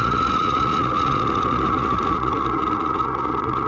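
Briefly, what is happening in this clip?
A vehicle's engine running steadily while driving, with a constant whine over a low hum.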